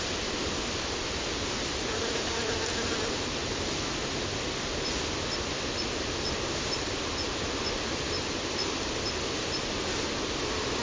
Blue Mountains National Park, NSW, Australia - Leaving my microphones in the Jamison Valley (Early Autumn)
The first 40 minutes or so of a 12 and a half hour recording in the Jamison Valley. It only got to around 13C in the night so I was wrong about the temperature. And the valley was full of thick mist from around 9pm to 7am so I don't think the (almost) full moon would of made much of a difference.
Also, I did actually record Wallabies munching on the undergrowth, no squeaking trees and Tawny Frogmouth's at the same time though!
Recorded with a pair of AT4022's into a Tascam DR-680.
Federal Pass, New South Wales, Australia, 8 March 2015